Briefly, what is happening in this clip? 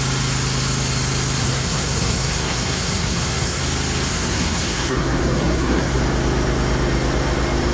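Wood-Mizer LT15 portable bandsaw mill running steadily, its engine holding speed while the band blade saws through an eastern white pine log.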